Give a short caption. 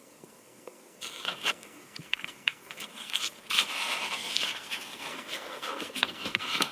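Handling noise from a camera being picked up and moved.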